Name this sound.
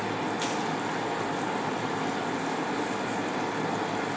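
running water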